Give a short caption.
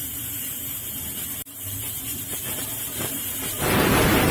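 Tandem pressure cooker's weighted whistle hissing as steam pressure builds.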